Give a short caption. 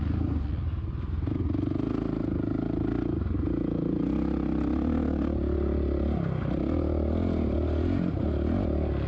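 2007 Suzuki RM-Z450's four-stroke single-cylinder engine revving up and easing off over and over as it is ridden hard around a motocross track.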